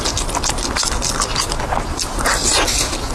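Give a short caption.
Close-miked chewing and biting of meat, with irregular wet mouth clicks and smacks.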